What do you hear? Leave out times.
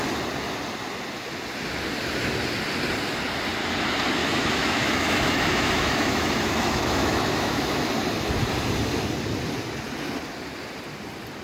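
Small Mediterranean waves washing onto a sandy beach.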